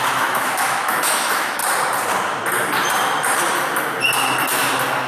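Table tennis balls clicking off bats and tables in rallies: quick, irregular ticks a few times a second. A short high squeak sounds about four seconds in.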